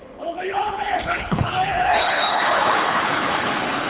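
A volleyball being hit hard twice in quick succession about a second in, the spike and the ball striking, amid voices in an arena. A crowd then cheers loudly from about halfway through as the point is won.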